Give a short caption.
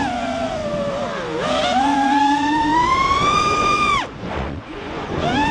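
FPV freestyle quadcopter's brushless motors and propellers whining, heard from its onboard camera.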